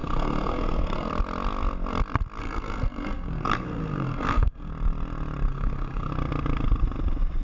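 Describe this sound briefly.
Kawasaki KX450F motocross bike's single-cylinder four-stroke engine revving up and down as it is ridden hard around a dirt track.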